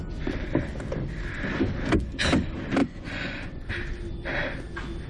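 Hushed, nervous breathing of people hiding, in soft puffs, with three sharp taps about two to three seconds in, over a faint low hum.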